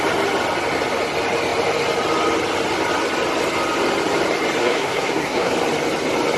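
Steady drone of running factory machinery: an even hiss with a few faint humming tones.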